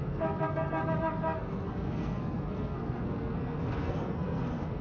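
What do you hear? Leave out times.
Inside a city bus in traffic: the bus engine's steady low rumble.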